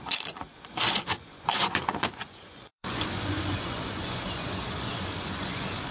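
Hand ratchet and socket clicking in short bursts, about six sharp metallic strokes over two and a half seconds, as the splash-guard bolts are run in. About two and a half seconds in it cuts to a steady faint background noise.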